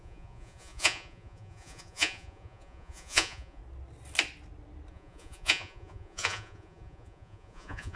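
Kitchen knife slicing through a raw carrot and knocking on a plastic cutting board: six sharp chops about a second apart, then a few lighter clicks near the end.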